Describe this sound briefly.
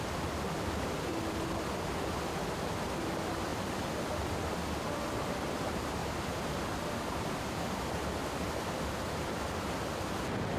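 Steady rush of a waterfall and creek cascading over rock.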